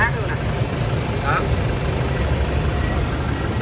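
Isuzu MU-X's 1.9-litre four-cylinder turbodiesel idling steadily and quietly, heard over the open engine bay, with the air conditioning switched on.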